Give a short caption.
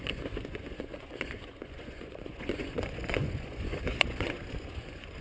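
Mountain bike clattering and rattling over a rough rocky dirt trail, with repeated sharp knocks from the bike and tyres hitting rocks.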